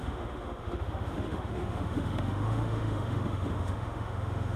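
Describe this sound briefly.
Quad bike engine running steadily while riding along a gravel track.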